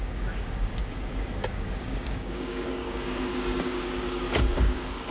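Police car idling with a low rumble, a steady hum coming in about halfway, a few light clicks, and a heavier clunk just before the end as the cruiser's door is opened.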